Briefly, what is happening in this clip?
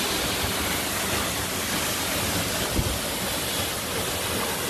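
Jofu Falls waterfall: the steady rush of water falling into its plunge pool, heard close up. The level steps down abruptly a few times, and the sound is quieter over the last part.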